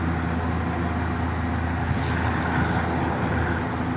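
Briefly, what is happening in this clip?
Single-engine propeller floatplane at takeoff power.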